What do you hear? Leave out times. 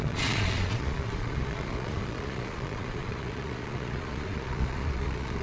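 Steady low engine rumble with a hum, typical of a vehicle engine running nearby.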